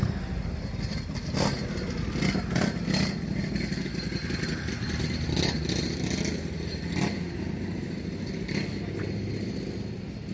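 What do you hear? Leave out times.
A vehicle engine running steadily, with scattered short clattering knocks over it.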